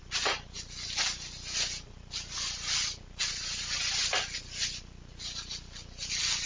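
Clear plastic packaging around raw ribs crinkling and rustling as it is handled and unwrapped. There is a sharper crackle about half a second in and another just over four seconds in.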